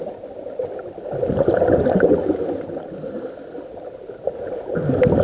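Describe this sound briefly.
Underwater scuba breathing through a regulator.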